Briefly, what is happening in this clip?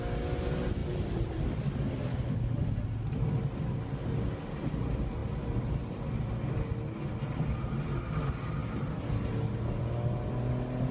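A 2003 BMW M3's inline-six engine heard from inside the cabin, accelerating through the gears: its pitch climbs in four long rising sweeps, dropping back between them, over a steady low drone of engine and road noise.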